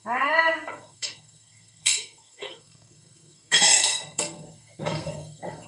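Kitchen utensils knocking and clinking against a cooking pot on the stove in a string of separate short strikes, with a louder scraping clatter about three and a half seconds in.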